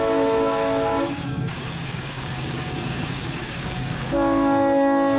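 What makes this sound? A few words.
train horn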